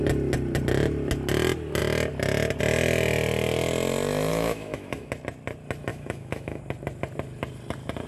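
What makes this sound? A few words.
motorcycle engine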